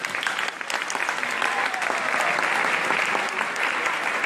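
Audience clapping, which breaks out all at once, with a few voices calling out among the claps.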